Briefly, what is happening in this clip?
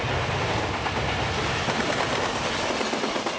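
Long freight train passing at speed over jointed rail.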